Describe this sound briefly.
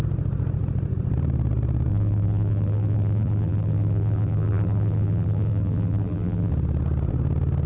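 Yamaha MT-07's 689 cc parallel-twin engine running as the bike rolls slowly through traffic on light throttle, a steady deep exhaust note whose pitch shifts slightly a few times with small throttle changes.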